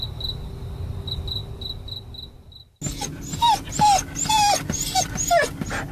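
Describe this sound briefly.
Insects chirping in a steady pulse.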